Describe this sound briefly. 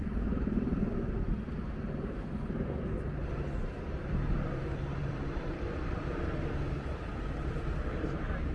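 Street traffic on a town quayside: a bus engine runs and passes close by, with other vehicles and the voices of people walking past.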